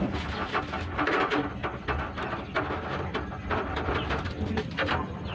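Screwdriver and metal burner-mount parts of a gas stove clicking and clinking as screws are worked, a run of short sharp ticks with the loudest pair about a second in.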